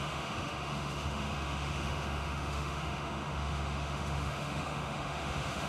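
John Deere 6330 tractor's diesel engine running steadily under load, driving a Welger RP 245 round baler as it picks up and bales haylage, with a low, even hum.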